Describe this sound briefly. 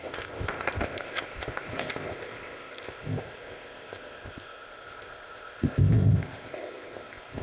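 Water sloshing and splashing against an underwater camera near the surface, with crackling clicks early on and muffled low thumps.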